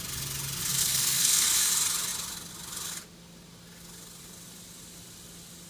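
High-pressure water spray from a Mark VII touchless car wash hissing against the car, heard from inside the cabin. It swells and then cuts off abruptly about three seconds in, leaving a fainter hiss and a steady low hum.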